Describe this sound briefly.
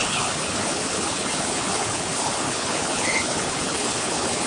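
Waterfall running steadily: a constant rush of water falling into a pool.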